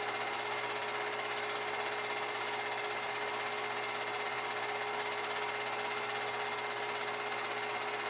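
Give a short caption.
Film projector running: a steady mechanical whir with a few fixed humming tones under a broad hiss.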